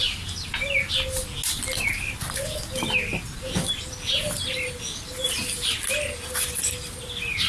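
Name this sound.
dog claws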